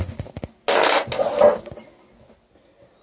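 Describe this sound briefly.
Handling noise from a small framed whiteboard and a marker being picked up and set in place: a few light clicks and knocks.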